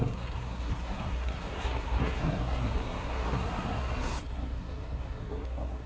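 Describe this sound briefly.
Small car ferry's engine running with a steady, low, pulsing drone under a hiss of wind and water.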